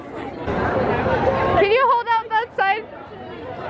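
Crowd chatter and hubbub in a large, busy hall. A nearby person laughs in a few quick, choppy bursts about two seconds in.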